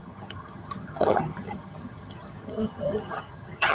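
Mostly quiet outdoor background with faint, distant voices and a few short rustling or handling knocks, the loudest just before the end; no engine is running.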